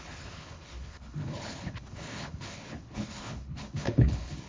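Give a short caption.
A cloth rubbing paste wax onto a dresser's wooden drawer runners, a steady scrubbing, broken by occasional sharp knocks.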